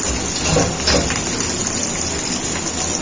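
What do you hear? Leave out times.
Unniappam batter frying in hot oil in the wells of an unniappam pan: a steady sizzle with scattered crackles that grows louder as more wells are filled.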